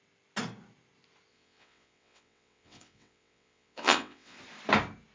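Three short thuds or knocks, about half a second in and twice near the end, over a faint steady hum.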